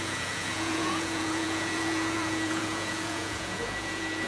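Wet-and-dry shop vacuum cleaner running steadily through its hose: a constant rushing hum with a thin high whistle on top.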